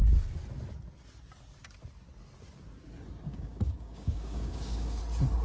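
A sharp thump at the start, then low engine and road rumble inside a moving car's cabin, growing from about halfway through, with a few faint clicks.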